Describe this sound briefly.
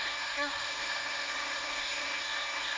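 HobbyCNC router's spindle running with a steady whine while its bit carves a relief into a wooden board, with cutting noise.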